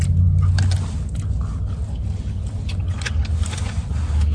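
A person biting into and chewing crispy fried chicken close to the microphone: scattered short crunchy clicks over the low steady hum of the car.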